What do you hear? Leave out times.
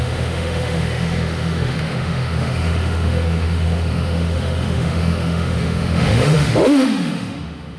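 Suzuki GSX-R1000R's inline-four engine idling steadily.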